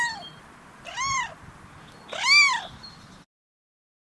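Kitten meowing three times, about a second apart, each call rising and then falling in pitch; the third meow is the loudest.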